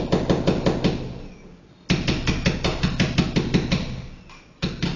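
Rapid light hammer taps on a chisel, about six a second, chipping cement mortar out of the joint around a glass block between drilled holes. The tapping comes in three runs: one trails off about a second in, a new run starts about two seconds in and fades, and another begins near the end.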